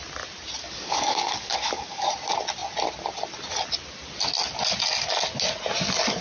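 Wild fox chewing its food: irregular crunching and clicking in short clusters, starting about half a second in.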